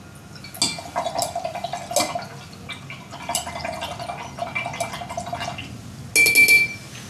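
Glass rods tapping and stirring in a glass jar of water: scattered small clicks and faint liquid sounds, then a ringing clink of glass on glass about six seconds in.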